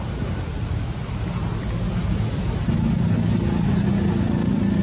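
Steady outdoor background hiss, joined about two and a half seconds in by a louder, steady low motor hum that carries on.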